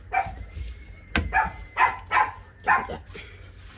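A dog barking in the background: a string of about six short barks.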